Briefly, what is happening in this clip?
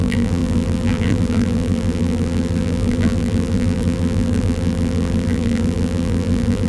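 Steady electrical hum, with a few faint small clicks and ticks of resistor leads being pushed into a plastic breadboard.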